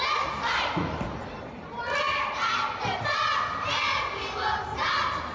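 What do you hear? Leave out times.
Young cheerleaders shouting a cheer together in rhythmic, chanted phrases, with a few thumps in between.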